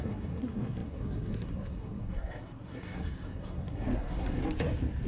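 Small boat's outboard motor running, with wind buffeting the microphone and a few faint knocks.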